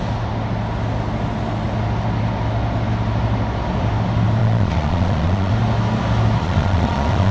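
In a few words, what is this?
diesel locomotive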